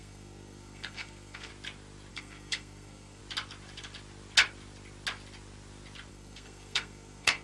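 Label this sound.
object handling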